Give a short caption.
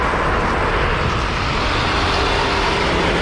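Emergency vehicle siren.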